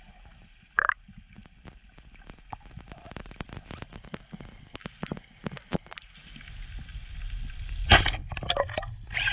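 Underwater speargun shot: scattered clicks and crackles in the water, then a single sharp, loud crack about seven and a half seconds in as the speargun fires. A rushing noise of water follows near the end.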